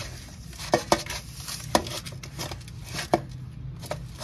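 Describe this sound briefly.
Hands kneading stiff samosa dough: soft squishing and irregular knocks as the dough is pressed and turned.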